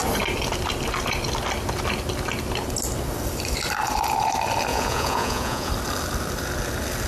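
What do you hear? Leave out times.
Close-miked eating sounds: biting and chewing.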